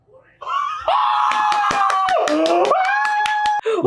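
A person's long, loud held scream, steady at first, dipping in pitch midway and rising again, over a rapid run of sharp smacks or claps.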